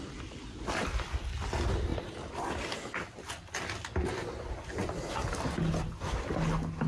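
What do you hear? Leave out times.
Footsteps on gritty stone steps: irregular scuffs and taps of shoes on stone.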